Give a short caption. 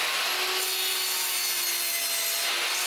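Table saw running with a steady whine.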